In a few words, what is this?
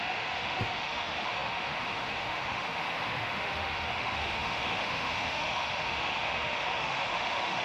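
jet engine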